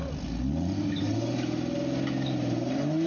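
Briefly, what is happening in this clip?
Jeep engine revving in repeated bursts while rock crawling up a steep ledge, its pitch climbing and dropping back several times.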